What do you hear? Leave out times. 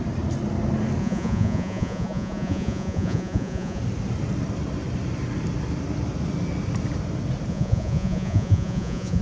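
Steady low outdoor rumble of background noise, with a few faint scattered ticks.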